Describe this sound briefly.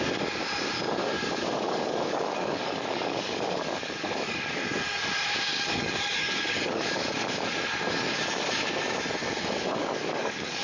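Boeing 737-800's CFM56 jet engines running at low power as the airliner rolls along the runway.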